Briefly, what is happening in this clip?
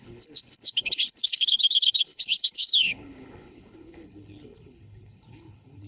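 European goldfinch singing.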